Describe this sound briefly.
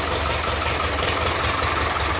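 David Brown 996 tractor's diesel engine running on its first start after new piston rings were fitted, puffing through the upright exhaust stack.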